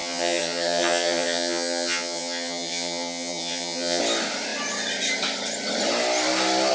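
A motor vehicle engine passing outside, its pitch rising and falling in several swells, the longest near the end.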